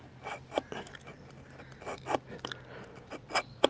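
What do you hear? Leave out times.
Bushcraft knife carving the outside of a wooden kuksa bowl.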